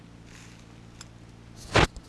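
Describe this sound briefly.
A faint steady low hum.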